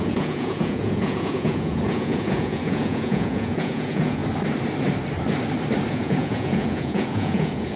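A group of snare and bass drums beaten together in a dense, continuous rattling rhythm.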